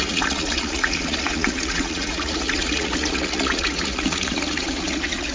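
Water running and trickling into a field-drain manhole, with small splashes throughout, over a steady low hum.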